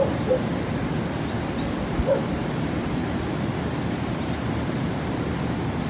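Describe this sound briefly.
Jungle ambience.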